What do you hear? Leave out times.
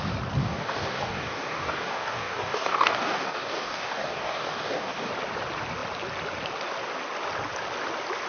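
Steady rush of shallow flowing creek water, with now and then a low buffet of wind on the microphone.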